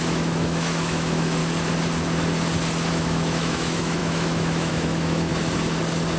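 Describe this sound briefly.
A motorboat engine running steadily over wind buffeting the microphone and water rushing past.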